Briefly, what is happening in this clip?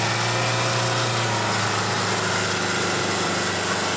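Toyota Land Cruiser 150's engine running under load as the stuck SUV crawls through deep mud on a tow strap. It holds fairly steady revs that dip and pick up again a few times, with tyre and mud noise underneath.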